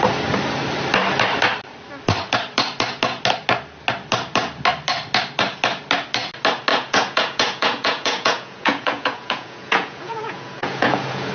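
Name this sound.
mallet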